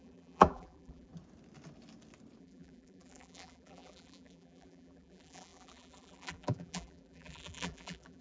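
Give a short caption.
Chef's knife cutting a firm young pumpkin on a wooden cutting board: scattered single knocks of the blade against the board.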